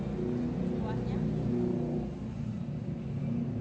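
A loud steady low hum with shifting pitched tones, and a woman's brief 'oh' about a second in.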